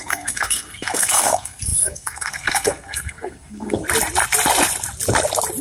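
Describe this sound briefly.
Ducklings splashing and dabbling in shallow muddy water: irregular small splashes and sloshing.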